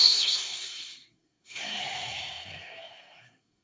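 A man breathing deeply close to a microphone: two long breaths, the first at the start and the second beginning nearly two seconds in.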